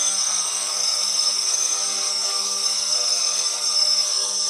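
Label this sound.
grinder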